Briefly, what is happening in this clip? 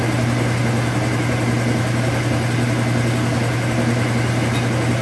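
KitchenAid Superba KAWS850LT1 top-load washing machine running a full load, with a steady, unbroken motor hum and a constant whirring of the turning tub.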